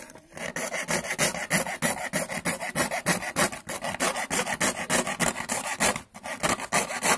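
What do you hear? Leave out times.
A bare hacksaw blade, held in the fingers, sawing a slot in a white switchboard sheet with fast, short rasping strokes. The strokes come in long runs.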